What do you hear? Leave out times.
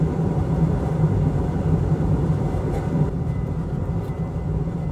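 Steady low machine hum with a faint noisy background.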